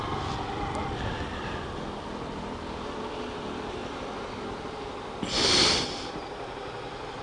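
A 150cc motorcycle's engine running low and steady as the bike rolls slowly, with a brief rushing, hissing noise about five and a half seconds in.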